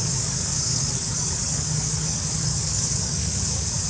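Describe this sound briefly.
Steady, unbroken high-pitched insect drone from the forest canopy, with a steady low hum underneath.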